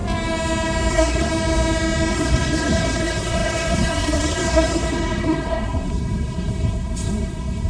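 Electric multiple-unit train horn sounding one long, steady blast of about five and a half seconds, over the steady rumble of the moving train.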